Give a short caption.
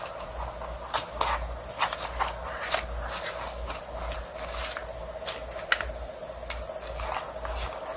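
Hands flipping through a stack of vintage paper cards and ephemera in a box: irregular crisp paper flicks and rustles. A faint steady hum runs underneath.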